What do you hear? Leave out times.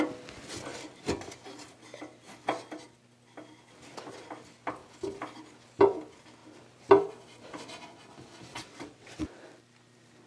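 Hand tools, bolts and heavy sheet-steel coolant shields clinking, knocking and scraping as the shields are bolted onto a Brown & Sharpe 6/18 surface grinder.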